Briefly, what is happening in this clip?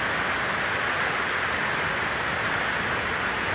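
Swollen River Calder in full flood.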